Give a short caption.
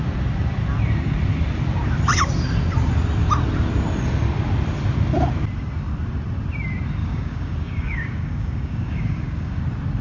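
A steady low rumble with a few short, high animal calls over it: scattered chirps and squeaks.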